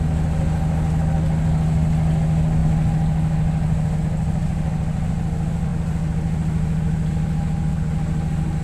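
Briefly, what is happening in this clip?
A boat's engine running steadily at low revs, a low even hum throughout, with a few brief higher-pitched sounds here and there.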